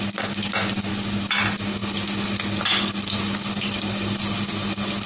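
Freshly added sliced onions sizzling in hot oil in a steel pot, a steady hiss scattered with small crackles. Louder pops come about one and a half and about three seconds in, over a steady low hum.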